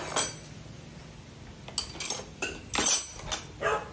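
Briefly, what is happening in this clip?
A dog barking repeatedly, about eight short barks at irregular intervals, over a faint steady low hum.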